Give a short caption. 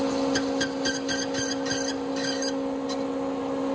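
DEC RA81 hard disk drive running with a steady hum and whine.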